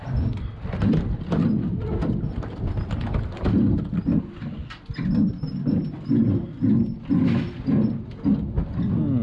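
Irregular knocking and clattering of handling on a fishing boat's deck, with a run of quick, evenly spaced low thuds through the middle.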